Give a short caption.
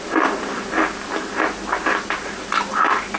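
Close-miked chewing of water-soaked roasted edible clay (nakumatt).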